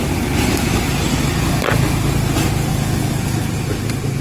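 A steady low engine hum, with one sharp click about two seconds in.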